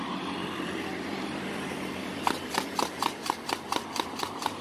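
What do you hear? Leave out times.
Steady road traffic.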